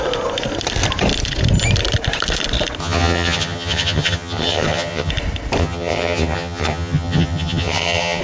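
Irregular sharp clicks and dull knocks from footsteps and handling on a weathered wooden porch, some louder thuds among many small taps.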